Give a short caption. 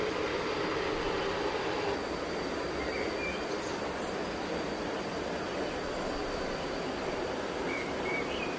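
Steady rushing of water, with a thin steady high tone over it and a few faint short chirps scattered through.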